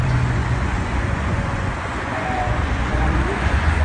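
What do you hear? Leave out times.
City road traffic on wet streets: a steady hum of cars.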